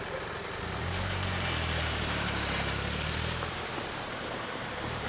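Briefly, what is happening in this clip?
Cars pulling away across a railway level crossing one after another, engines running under load and tyres rolling over the rails.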